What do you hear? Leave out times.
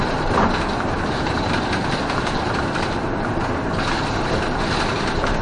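City bus running along a street, heard from the driver's cab: steady engine and road noise, with a few light knocks and rattles from the cabin.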